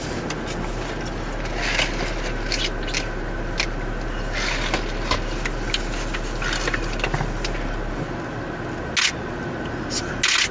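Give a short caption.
Camera shutters clicking repeatedly over a quieter steady street background with a low hum.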